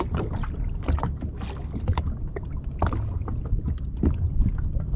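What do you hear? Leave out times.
Water slapping and lapping against the hull of a drifting jet ski, with frequent short knocks and splashes over a steady low rumble.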